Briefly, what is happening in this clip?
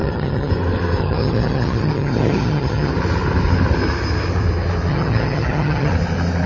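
OH-58 (military Bell 206) helicopter hovering low and settling onto a truck's platform.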